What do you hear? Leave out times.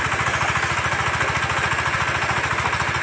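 Walk-behind power tiller's single-cylinder diesel engine running steadily under load while its rotary tines till the soil.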